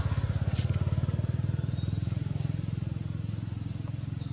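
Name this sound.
engine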